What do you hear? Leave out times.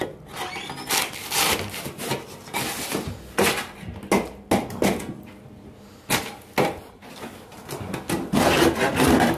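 Metal putty knife scraping loose plaster and old whitewash off a wall, in uneven bursts of rough scraping strokes with quieter pauses between.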